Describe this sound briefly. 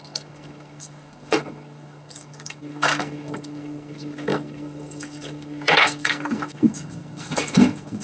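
Scattered knocks and clinks of kitchen containers being handled.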